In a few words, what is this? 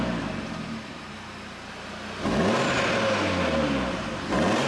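car exhaust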